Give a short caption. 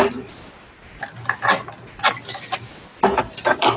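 Wooden toothpicks being poked through a cardboard tube and the tube handled: scattered clicks and short scrapes.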